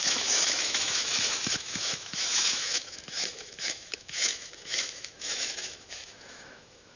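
Dry leaf litter and soil rustling and scraping in a run of uneven strokes, which stops about six seconds in.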